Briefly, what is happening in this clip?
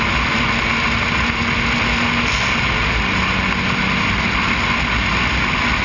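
Noble M400's twin-turbo V6 engine cruising at steady revs, nearly buried under loud wind and road rush on an outside-mounted camera.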